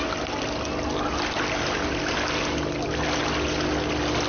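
Small waves of the Danube washing onto a pebble shore, the rush of water swelling about every second and a half, over a steady low hum.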